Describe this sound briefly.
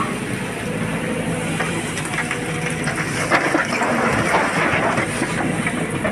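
Heavy diesel machinery of an excavator loading a truck, running steadily.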